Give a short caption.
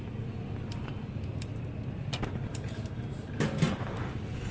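Steady low rumble of street traffic, with a few light clinks of ceramic bowls and spoons.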